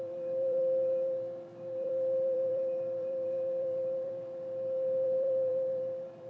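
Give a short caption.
Frosted crystal singing bowls being rimmed with mallets, ringing a sustained hum of two notes, the higher one stronger.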